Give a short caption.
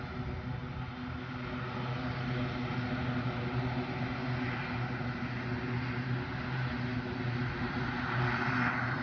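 Twin-turboprop air tankers, CAL Fire S-2T Trackers, running on the runway: a steady propeller drone with a low hum.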